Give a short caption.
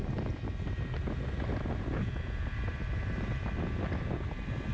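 Gilera Runner 50 scooter's 50 cc two-stroke single accelerating from a standstill.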